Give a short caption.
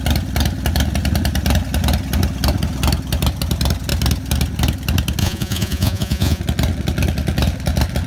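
S&S 145-cubic-inch V-twin engine of a custom chopper running steadily just after start-up, its even firing pulses heavy in the low end.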